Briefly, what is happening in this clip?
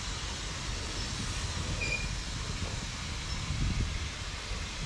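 BR Standard Class 9F steam locomotive 92203 'Black Prince' moving slowly tender-first past, with loud steady steam hissing over the low rumble of the engine and wheels.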